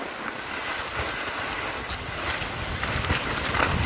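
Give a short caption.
Skis hissing and scraping over packed snow at speed, with wind buffeting the microphone in low rumbles.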